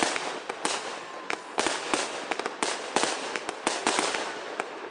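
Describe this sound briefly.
Fireworks display.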